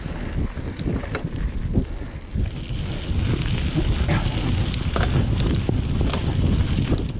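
Wind buffeting the microphone of a mountain bike's action camera on a fast descent, a heavy rumble, over the crunch of knobby tyres on a dirt and gravel trail and the rattle of the bike over bumps. The tyre hiss grows louder about a third of the way in.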